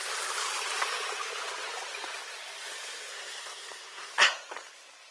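Shallow woodland stream trickling over stones, its hiss slowly fading. About three-quarters of the way through, one short, sharp sound close by cuts in briefly.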